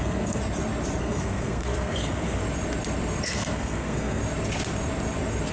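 Cockatiel biting and crunching a food pellet held in its foot: a few sparse, sharp clicks, the loudest pair about three seconds in, over steady background noise.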